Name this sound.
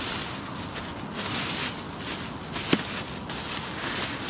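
footsteps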